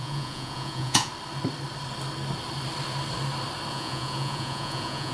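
Homemade aluminum bottle alcohol stove burning steadily under a pot of water nearing the boil: an uneven low rumble with a faint hiss. One sharp click comes about a second in.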